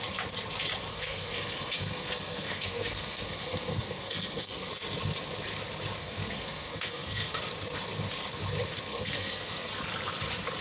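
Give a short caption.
Marinated pork steaks sizzling in hot oil in a non-stick frying pan, a steady hiss with frequent sharp crackling pops.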